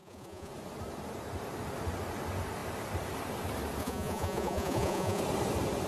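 Ocean surf, a steady rush of breaking waves that builds slowly and eases off near the end.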